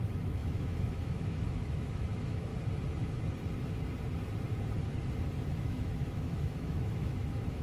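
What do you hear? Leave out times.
Steady low rumble of air and machinery in an Airbus A320 cockpit with the aircraft's systems powered on, with a faint even hum of tones above it.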